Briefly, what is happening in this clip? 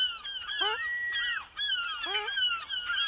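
Birds calling.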